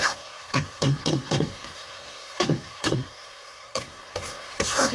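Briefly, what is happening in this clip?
A steel spoon stirs and scrapes vegetables frying in a steel kadai.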